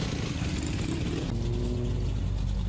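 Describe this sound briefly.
Cars doing burnouts: engines revving hard with tyre squeal and crowd voices.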